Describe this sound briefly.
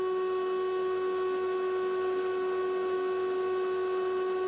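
Guilliet LKL thickness planer running with no board in it: a steady whine made of several constant tones.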